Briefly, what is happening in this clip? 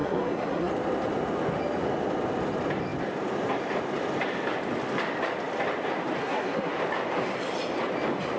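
R32 New York subway car running through the tunnel, heard from the front window. There is a loud, steady rumble of wheels on rail.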